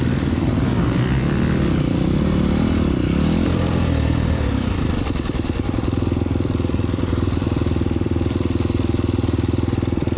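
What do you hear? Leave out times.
KTM 250 SX-F four-stroke single-cylinder motocross engine heard on board while the bike is ridden round a dirt track, its revs rising and falling again and again.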